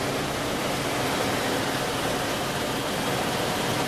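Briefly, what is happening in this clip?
Light helicopter in flight, heard from inside the cabin: the steady drone of turbine and rotor under a constant rush of wind through the cabin.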